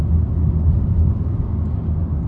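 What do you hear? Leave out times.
Steady low rumble of road and engine noise, heard from inside a moving car's cabin.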